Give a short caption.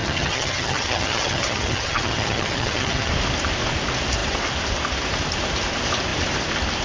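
Steady rain from a thunderstorm squall.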